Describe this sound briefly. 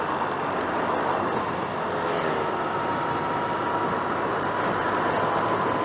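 1996 Honda CMX250C Rebel's engine running as the motorcycle rides along.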